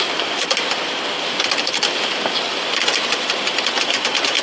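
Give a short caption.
Typing on a patrol car's in-car computer keyboard.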